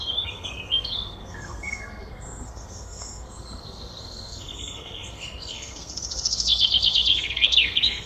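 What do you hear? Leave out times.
Birds singing.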